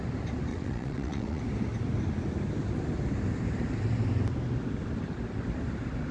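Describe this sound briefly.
Road traffic.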